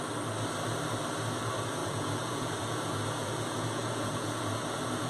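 Steady mechanical hum with an even hiss, like a running fan, with a light click near the end.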